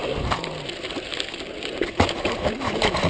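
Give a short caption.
Mountain bike rolling over a loose gravel road: steady tyre noise on the stones with frequent small clicks, knocks and rattles from the bike.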